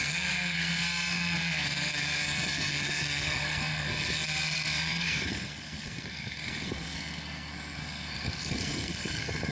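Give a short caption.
Stihl MS 661 C two-stroke chainsaw with a 60 cm bar cutting into a large tree at full throttle, its pitch dipping and recovering again and again as the chain loads in the wood.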